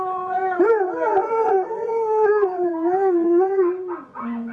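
Northern Inuit Dog howling: a long, wavering howl that rises and falls in pitch, dipping out briefly about four seconds in and then going on at a lower note.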